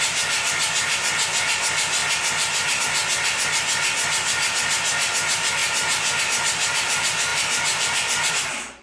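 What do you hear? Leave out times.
Starter motor cranking a freshly swapped-in VW 1.9 TDI diesel engine, a steady rhythmic churning with a whine, on its first start attempt.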